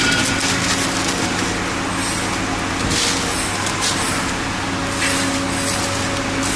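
Steady hum of the heat press's hydraulic pump motor running, with a few brief rustles as a large printed sheet is spread and smoothed by hand on the press bed.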